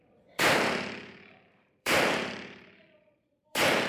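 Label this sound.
pistol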